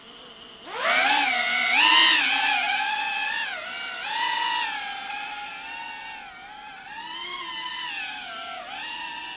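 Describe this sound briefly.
GEPRC Cinelog35 FPV cinewhoop drone's motors and propellers whining, the pitch rising and falling with the throttle.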